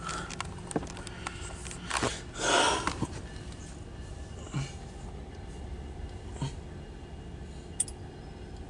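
Steady low hum inside a car cabin, with a few small clicks and knocks from handling the phone. About two seconds in there is one short noisy rush.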